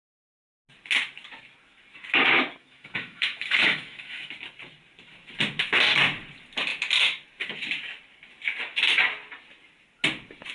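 Sharp knocks and clatters at irregular intervals, roughly one a second: the sound of hammering and prying at wood during house repair work.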